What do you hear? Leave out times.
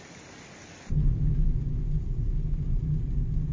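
Car driving on a wet road in the rain, heard from inside the cabin: a steady low rumble of road and engine noise with rain on the car.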